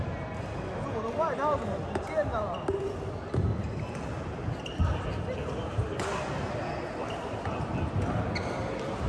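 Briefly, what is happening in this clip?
Badminton play in a large hall.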